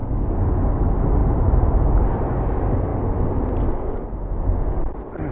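Honda XRM 125 motorcycle's single-cylinder four-stroke engine running steadily, a low rumble.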